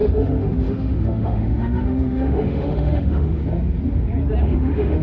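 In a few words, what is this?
race car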